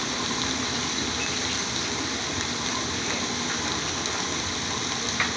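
Pot of spinach and chopped onions cooking over a low gas flame, giving a steady hiss.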